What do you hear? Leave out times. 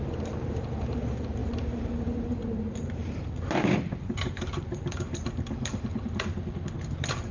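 Light irregular clicks and taps of a screwdriver and copper wires on a wall switch's terminal screws as the wires are unhooked and pulled free.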